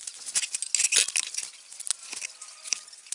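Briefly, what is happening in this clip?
Clicks, taps and scrapes of hands and small tools working a Delft clay sand mould in a wooden flask on a steel workbench.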